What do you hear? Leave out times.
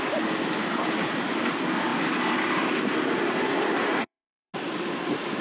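Steady outdoor background noise with faint, scattered high calls.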